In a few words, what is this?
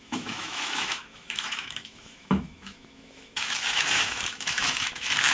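plastic bag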